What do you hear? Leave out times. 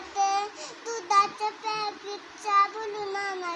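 A young child singing a high-pitched tune without accompaniment: a string of short held notes, some sliding up or down into the next.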